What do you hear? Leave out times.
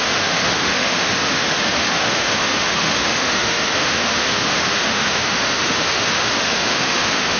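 A waterfall, water pouring steadily into a pool, a continuous even hiss with no break.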